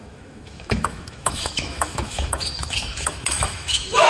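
Table tennis rally: the ball clicks sharply and irregularly off the paddles and the table, about a dozen hits over three seconds. Near the end the rally stops and loud shouting breaks out as the point is won.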